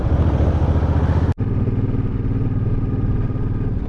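Suzuki cruiser motorcycle engine running at a steady cruising speed, heard from the rider's seat with rushing wind noise over it. The sound drops out for an instant about one and a half seconds in, and after that the engine hum is steadier with less wind.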